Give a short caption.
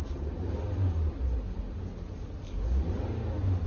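Car engine being revved, heard from inside the cabin: a deep rumble that swells and eases several times as the accelerator is pressed and let off.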